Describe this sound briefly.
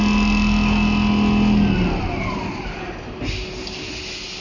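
Large automatic gantry sewing machine with a rotary sewing head running.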